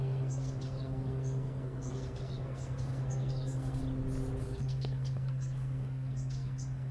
Jeunes rouges-queues, sortis du nid nourris par leur mère.